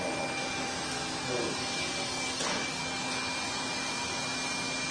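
Electric hair clippers running with a steady motor buzz while cutting short hair on the side of a head.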